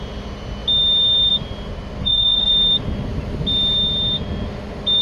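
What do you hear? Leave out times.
Fire engines running with a loud steady drone.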